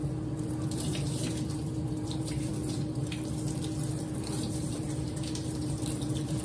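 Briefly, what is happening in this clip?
Tap water running and splashing over an etching plate held in a stainless steel sink, rinsing the acid off the plate. A steady low hum runs underneath.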